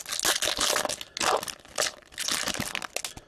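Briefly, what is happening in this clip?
A plastic hockey-card pack wrapper being torn open and crinkled by hand. A few light handling clicks come first.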